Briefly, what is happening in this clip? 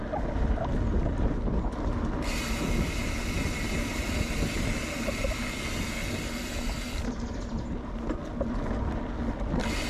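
Mountain bike rolling fast over a dirt trail: tyres on dirt and a steady rattle and knocking of the bike over bumps.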